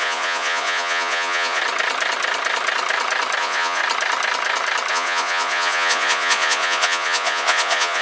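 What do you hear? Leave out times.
Hino J08C inline-six diesel truck engine idling with a rapid, even knocking. The knock comes from the No. 1 cylinder, where the top of the piston has broken.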